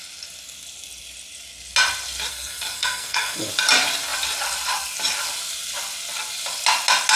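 Chopped garlic sizzling in olive oil in a metal pot while a utensil stirs it, scraping and tapping the pot. The sizzle and stirring come in suddenly about one and a half seconds in, with a few sharp taps near the end.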